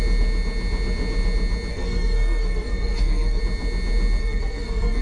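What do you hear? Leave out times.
Hankai Tramway streetcar running between stops, heard from inside the car: a steady low rumble of the wheels on the rails with a constant hum.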